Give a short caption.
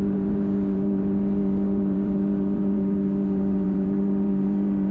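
Jet boat's outboard motor running steadily at speed.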